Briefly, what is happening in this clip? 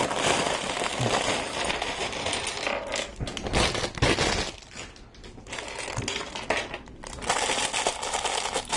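Plastic parts bag of Lego pieces crinkling as it is opened, and small plastic bricks clattering out onto a tabletop.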